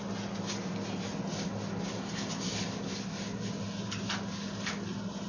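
Hand scrubbing a bar of soap through a wet cat's fur: a scratchy rubbing over a steady low hum, with two light knocks late on.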